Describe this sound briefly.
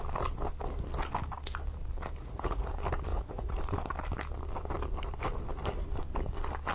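Close-miked biting and chewing of a cheese pizza slice, the crust crunching in a steady run of crackles, over a steady low hum.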